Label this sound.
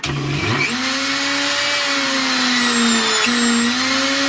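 CNC router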